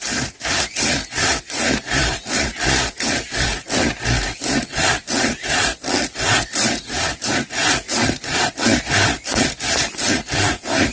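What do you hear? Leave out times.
A hand pruning saw cutting through a green bamboo stem in steady back-and-forth strokes, each stroke a rasping scrape of the teeth through the wood.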